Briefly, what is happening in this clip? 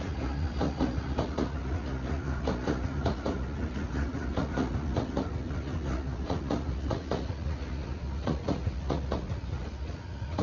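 Odakyu Line commuter electric trains running past, wheels clattering over rail joints and points.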